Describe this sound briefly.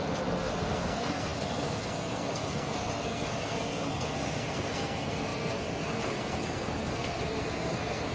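Remora 1000 DC asphalt cold milling machine running, a loud, steady mechanical din of its diesel engine and cutting drum milling off the road surface.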